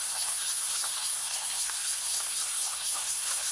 Zhonggua Rd., Puli Township - stream and Cicada sounds
The sound of the stream, Cicada sounds
Zoom H2n MS+XY +Spatial audio
Puli Township, Nantou County, Taiwan